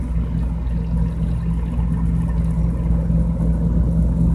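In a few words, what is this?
refrigerator compressor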